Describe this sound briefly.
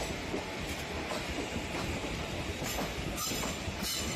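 Moving express train's ICF coach running on the track.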